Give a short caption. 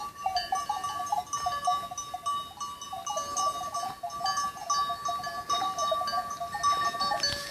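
A flock of sheep: many bells on the flock ring steadily at several pitches, with some bleating.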